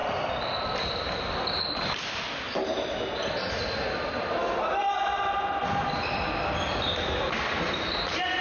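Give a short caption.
Indoor hockey play in a sports hall: sharp knocks of sticks and ball on the wooden floor, many of them scattered through, with short high squeaks, amid players' shouts and spectators' voices, all echoing in the hall.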